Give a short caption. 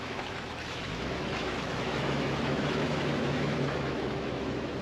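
Jeep Wrangler TJ engine running steadily at low speed as it crawls down a rocky four-wheel-drive trail.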